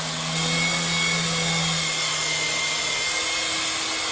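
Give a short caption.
Syma S109G Beast coaxial toy RC helicopter in flight, its small electric motors and twin rotors making a steady whir.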